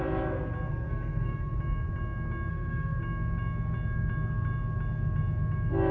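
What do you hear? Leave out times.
Approaching BNSF freight locomotive's air horn sounding for the crossing.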